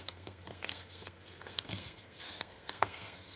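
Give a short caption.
A sheet of origami paper being folded by hand: scattered crisp rustles and small sharp crackles as the paper is lifted and the creases are pressed flat with the fingers.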